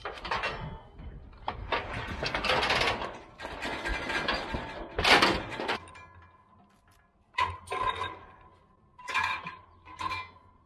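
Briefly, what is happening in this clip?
Irregular metal clanks, knocks and rattles from a steel cattle squeeze chute and head gate as calves are held and moved through it.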